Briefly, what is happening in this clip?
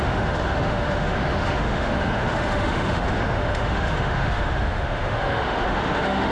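Cummins diesel of a 1984 Freightliner cab-over running under load as the truck pulls a loaded grain trailer, with wind and gravel-road noise at a mirror-mounted microphone.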